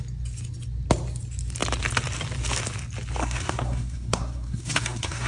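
Dyed gym chalk reforms crumbled and crushed between the fingers: dry, continuous crunching and crackling with a few sharp snaps as chunks break.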